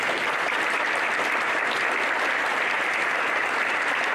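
Audience applauding, a dense steady clapping that ends a talk.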